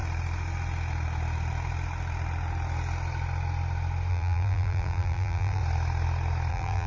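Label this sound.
tractor engine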